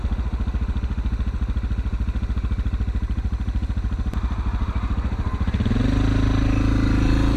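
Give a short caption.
Motorcycle engine running under way, heard from the rider's helmet.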